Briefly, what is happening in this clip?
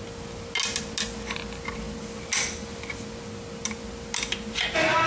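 A handful of sharp clicks and taps.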